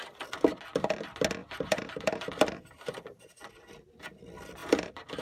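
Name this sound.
scraping on wood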